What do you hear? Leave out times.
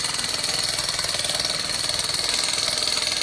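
Jackhammer pounding and breaking up rocky ground, running steadily with a couple of brief pauses.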